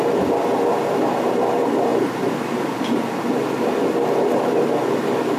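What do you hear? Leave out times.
Pulsed-wave Doppler audio from a Philips ultrasound machine during fetal echocardiography: the pulsing sound of a 20-week fetus's blood flow through the heart.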